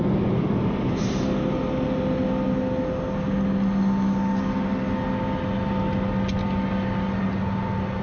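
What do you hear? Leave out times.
Tractor engine running steadily, heard from inside the cab: a constant drone with a steady hum and whine.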